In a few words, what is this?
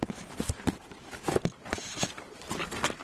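fire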